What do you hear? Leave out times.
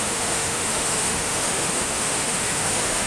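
Brown floodwater rushing across a submerged road and pouring over its edge in a steady, unbroken wash of water noise.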